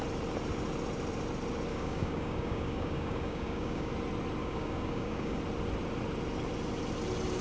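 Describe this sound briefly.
Federal Signal Thunderbolt 1000T (B series) siren's Roots blower running before the tone sounds: a steady rumble and rush of air with a few faint steady tones.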